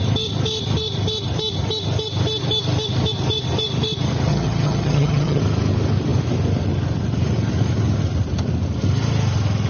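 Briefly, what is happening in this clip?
Motorcycle engine running at road speed, with wind and road noise on the bike-mounted microphone.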